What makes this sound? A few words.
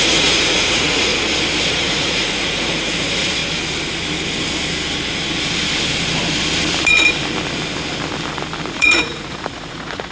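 steam locomotive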